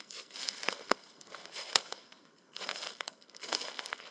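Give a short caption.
Footsteps on a dry forest floor.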